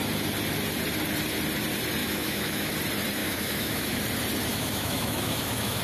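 Tractor-driven Mahindra Dharti Mitra thresher running steadily as it threshes soybeans. A loud, continuous machine din with a low engine hum underneath.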